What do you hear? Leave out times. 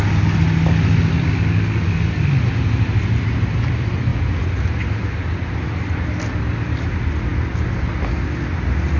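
Road traffic: car engines running, a steady low hum with a noisy wash of passing vehicles.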